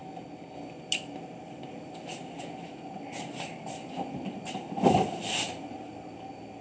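Several cats chewing and eating food from a plastic tray, giving faint scattered clicks and wet chewing sounds, with one louder scuffing noise about four and a half seconds in.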